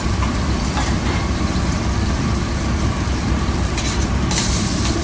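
Steady low mechanical rumble of a commercial kitchen's gas burners and equipment, with a few light clicks of metal tongs against the pan as chicken is turned in a paella pan, and a brief brighter hiss near the end.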